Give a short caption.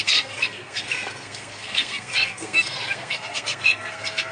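A flock of white Java finches (Java sparrows) chirping in an aviary.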